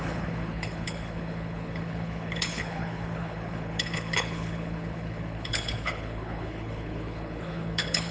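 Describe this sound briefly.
Hand tools clinking on the steel nuts and strap clamps as a connecting rod is clamped down on a boring machine table.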